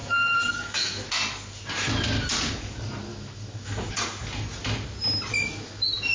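Sheets of paper being handled and shuffled near a microphone: a string of rustles and sharp knocks, with a few short high squeaks and a steady low hum under it all.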